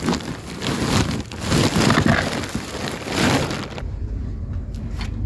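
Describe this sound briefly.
Clear plastic bags crinkling and rustling as camping gear is pulled out of a packed bag.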